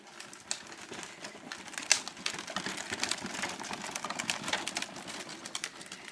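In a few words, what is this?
toy tractor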